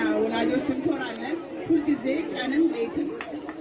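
Speech only: a woman talking in Amharic into a handheld microphone.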